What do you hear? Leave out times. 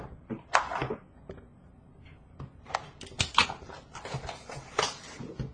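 Hockey card packs being torn open, the wrappers ripping and crinkling in irregular sharp crackles, with the cards inside shuffled in hand.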